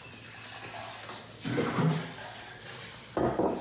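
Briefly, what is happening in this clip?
Dishes handled on a wooden tabletop.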